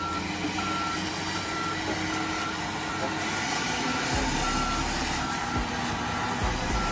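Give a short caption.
Volvo motor grader backing up.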